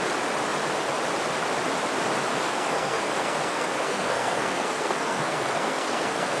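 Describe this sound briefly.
Steady rush of river water falling over waterfalls, a dense even noise with no other events.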